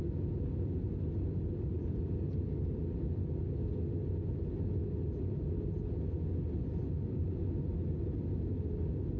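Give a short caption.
Jet airliner cabin noise during descent: the steady, loud rumble of the engines and the airflow over the fuselage, heard from a window seat over the wing.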